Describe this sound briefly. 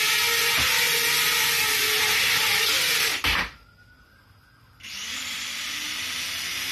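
A small 3D-printed quadcopter's motors and propellers whine while it flies, the pitch wavering as the throttle changes.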